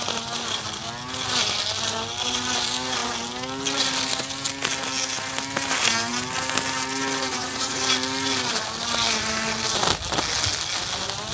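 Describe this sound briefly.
Portable electric grass cutter's motor whining steadily as it cuts grass, its pitch sagging briefly now and then.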